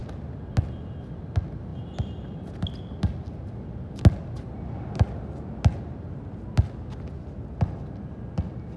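A series of short, sharp thuds at uneven spacing, roughly one or two a second, over a steady background hiss.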